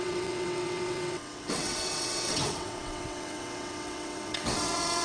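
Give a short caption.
A Wysong THS-100-72 100-ton CNC hydraulic press brake running: its hydraulic pump gives a steady hum and whine.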